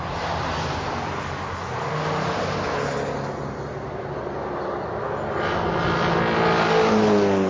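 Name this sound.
race car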